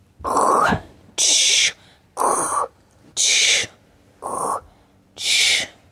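A person imitating snoring with the voice: a rough snore on each breath in, then a hissing breath out, three times at about two-second intervals.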